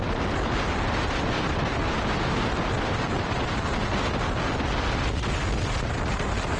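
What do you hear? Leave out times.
Wind buffeting the microphone on a moving motorcycle, with the bike's engine running underneath: a loud, steady rush with no breaks.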